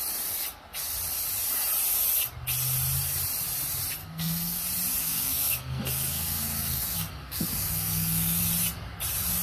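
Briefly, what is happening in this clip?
Aerosol spray-paint can spraying a coat onto a truck sun visor in repeated hissing passes.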